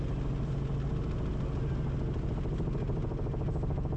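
Helicopter in flight: steady rotor and engine noise that holds at an even level throughout.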